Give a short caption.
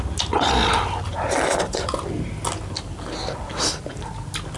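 Close-up eating sounds: chewing and slurping hot chicken soup from a steel bowl.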